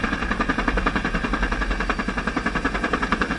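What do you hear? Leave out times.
Firefighting helicopter hovering low over the lake while it lowers its water bucket.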